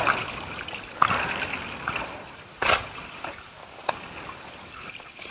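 Spade digging into soil: three scraping strikes, about a second and a half apart.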